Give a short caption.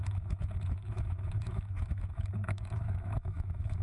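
Mountain bike riding fast down a rough forest trail, picked up by a handlebar-mounted GoPro HD960: a loud, steady low rumble with constant small knocks and rattles as the bike runs over the bumpy ground.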